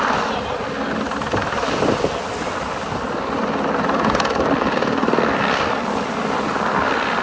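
Steady engine drone with an even rumble, mixed with wind and water noise.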